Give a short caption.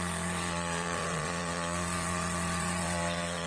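Motorized bicycle's small two-stroke engine held at high revs for a burnout, spinning the rear tyre on asphalt while the bike is held in place.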